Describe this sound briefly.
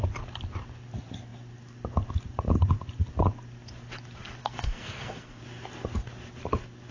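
A Staffordshire bull terrier chewing a hollow marrow bone up close: bursts of sharp crunches and clicks of teeth on bone, with quieter spells between.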